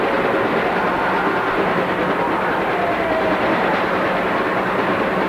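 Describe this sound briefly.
Lo-fi raw black metal from a cassette demo: a dense wall of distorted guitar and drums.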